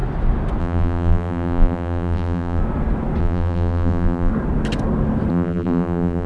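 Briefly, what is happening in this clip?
Waterfall: a steady rush of falling water with a deep rumble, and a few faint clicks here and there.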